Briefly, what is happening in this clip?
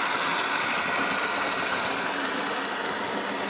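HO-scale EMD E8A model locomotive and passenger cars rolling past on the track: a steady rushing rumble of wheels on rail, with the locomotive's DCC sound decoder playing its diesel engine sound.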